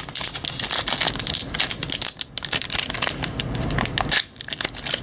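Foil wrapper of an Upper Deck SP Authentic hockey card pack crinkling and tearing as fingers pick it open: a dense run of fast crackles with two short pauses.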